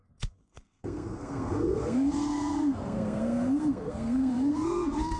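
A quadcopter hits the ground with a sharp crack, followed by two small knocks in near quiet. From about half a second in, its brushless motors whine loudly, their pitch surging up and down erratically as the 4-in-1 ESC plug comes loose and the quad freaks out.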